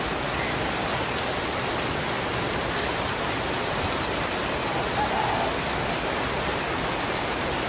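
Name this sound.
rain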